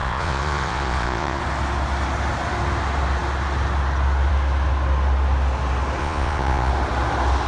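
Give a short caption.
Highway traffic: a steady rush of tyres and engines.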